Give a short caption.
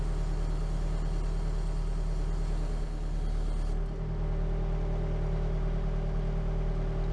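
Diesel engine of a backhoe running steadily at idle. A higher whine comes in and drops out several times.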